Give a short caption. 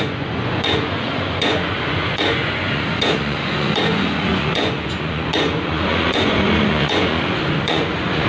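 Hammer striking metal in a steady run of sharp taps, working a ball bearing along a steel shaft mounted in a lathe.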